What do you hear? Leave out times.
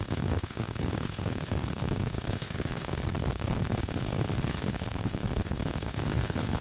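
Oerlikon 3000T MIG/MAG welding arc laying a bead on steel plate.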